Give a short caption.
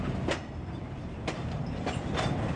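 Train of steel gondola wagons rolling past, the wheels clacking and knocking over rail joints and points. A few short squeals come from the wheels.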